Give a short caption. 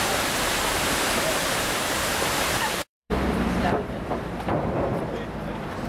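Fountain water splashing into a pool, a steady dense rushing hiss.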